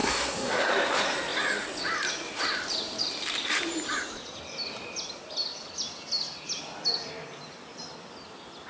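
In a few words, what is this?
crow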